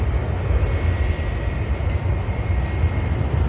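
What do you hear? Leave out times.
Distant jet airliner engines: a steady low rumble with a faint high whine.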